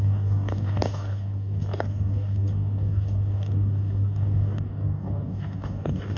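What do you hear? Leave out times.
Cricket net practice: a few sharp knocks of bat on ball.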